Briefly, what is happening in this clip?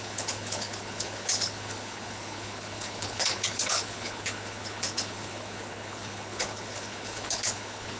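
Scattered light clicks of a metal transfer tool and needles on a Singer 155 flatbed knitting machine as stitches are moved from needle to needle, coming in small clusters, over a faint steady hum.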